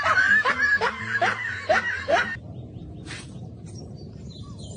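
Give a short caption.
A person laughing in a quick run of short 'ha' sounds, each dropping in pitch.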